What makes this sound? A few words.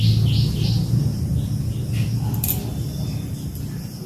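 bird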